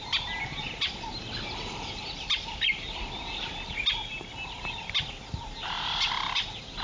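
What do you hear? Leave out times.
Outdoor nature ambience of birds calling.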